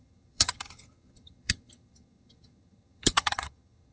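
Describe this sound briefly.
Sprue cutters snipping small plastic model-kit parts off their plastic sprue.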